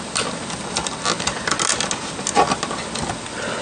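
1x1 LEGO bricks being pressed onto the studs of a LEGO plate chassis: a scatter of light plastic clicks and taps, one sharp click about a third of a second in and a cluster near the two-second mark.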